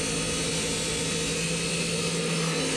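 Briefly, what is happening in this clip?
Yato YT-82181 abrasive cut-off saw (metal chop saw) starting on its soft start, its whine rising slowly to full speed.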